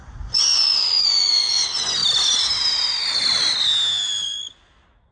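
Weco Twister whistling firework going off: a loud, shrill whistle over a rushing hiss starts suddenly about half a second in and glides slowly down in pitch, then cuts off abruptly about four seconds later.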